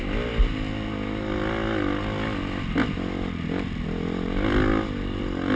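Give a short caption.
Dirt bike engine heard from on the bike, revving up and down in repeated climbs in pitch as the rider works the throttle and gears.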